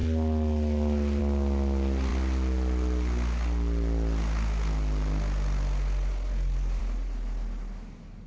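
Huge outdoor sound system playing a very loud, deep bass drone whose pitch slowly falls for about eight seconds, then fades out near the end.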